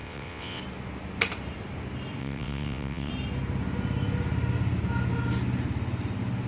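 Low rumble of a road vehicle passing by, swelling to its loudest about five seconds in and then fading. A single sharp click comes about one and a half seconds in.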